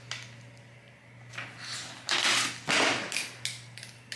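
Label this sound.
knocks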